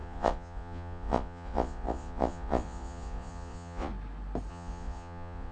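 Writing by hand: a pen or marker tapping and scraping on a writing surface, with about nine short, irregular taps and faint scratching between them. A steady low mains hum runs underneath.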